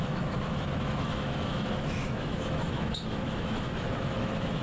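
Cabin noise of a coach bus cruising on a highway: a steady drone from the engine and a rumble from the tyres on the road. There is a short click about three seconds in.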